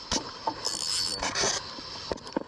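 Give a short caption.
Spinning reel being cranked in to bring a hooked fish to the boat, with sharp knocks and clicks of rod and hull handling scattered through.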